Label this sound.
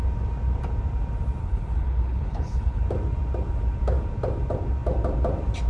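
stylus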